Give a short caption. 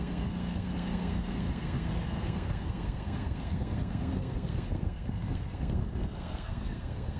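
Off-road dune buggy's engine running as it is driven over rough farm tracks and fields.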